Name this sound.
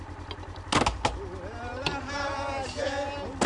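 UTV engine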